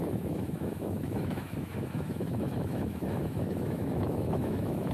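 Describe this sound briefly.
Wind rushing over the microphone and mountain-bike tyres rolling on a sandy dirt trail, a steady dense noise, with scattered small clicks and rattles from the bike.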